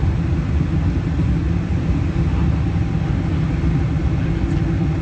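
Steady cabin noise in a Boeing 747-400 in flight, heard from a window seat over the wing: the low, even drone of its Pratt & Whitney PW4056 turbofans mixed with the rush of air past the fuselage.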